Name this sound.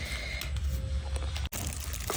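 brush stirring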